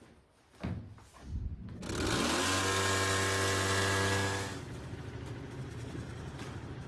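Small motorbike engine revving up about two seconds in, held at high revs for about two seconds, then dropping back to a quieter steady running, with a couple of knocks before the rev.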